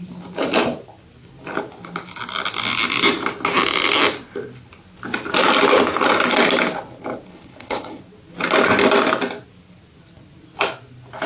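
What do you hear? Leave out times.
A brush-pen box being opened by hand.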